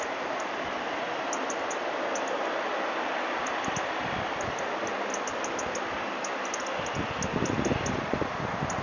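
Bombardier Dash 8 Q400 turboprop engines and propellers running during the landing roll, heard as a steady rush. Faint high ticks are scattered through it, and wind buffets the microphone about seven seconds in.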